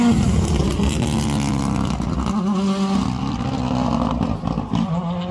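Rally car engine at high revs as the car passes close on a wet tarmac stage, with a loud rush in the first second. The engine note then climbs and drops back at gear changes about three seconds in, at five seconds and near the end.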